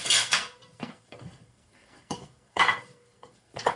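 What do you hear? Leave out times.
Irregular metal clanks, knocks and scrapes from a manual lever bead breaker worked against a spoked motorcycle wheel, breaking the tire bead off the rim. Several louder clanks with a short metallic ring stand out among smaller taps.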